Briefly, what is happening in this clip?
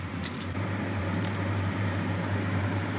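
Scattered clinks and clatter of scrap metal and steel pipe pieces landing in a brick-lined furnace pit, over a steady low machinery hum.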